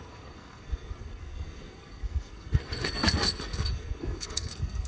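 Wind buffeting the microphone with a low rumble, then metal tent pegs clinking and jingling together as they are handled at their bag, in two bursts: one about three seconds in and a shorter one near the end.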